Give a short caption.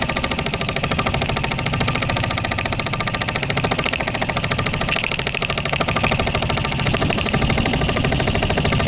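Restored 1960s Mamod SE2 model steam engine running steadily under steam, its oscillating cylinder and spinning flywheel giving a rapid, even chuffing beat.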